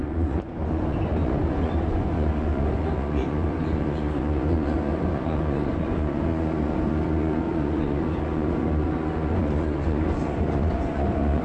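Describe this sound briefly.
Ride in the motor car MoHa 415-1517 of a 415 series electric multiple unit running at speed. The MT54 traction motors and gearing hum steadily over the rumble of the wheels on the rails.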